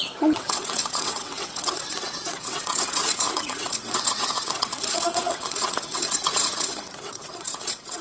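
Hand-turned yarn-winding wheel, a large spoked wheel driving a spindle, and a yarn swift turning as yarn is drawn off the skein. They make a faint, busy rattle of small clicks and ticks.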